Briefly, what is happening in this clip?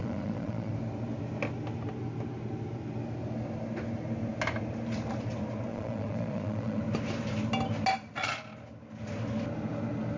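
Steady low hum of a motor running, with a few clinks of cookware.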